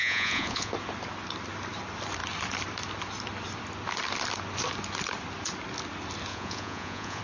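Plastic ice cream bar wrapper crinkling as it is handled and peeled, in several short rustling bursts, the loudest right at the start and more around four to five seconds in.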